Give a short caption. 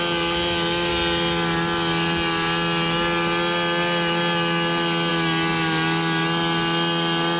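Modified garden tractor engine running at high, steady revs under load while pulling a weight sled.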